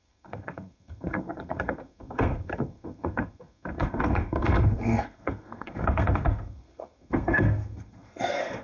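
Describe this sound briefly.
Wooden kitchen cabinet door being handled and swung shut.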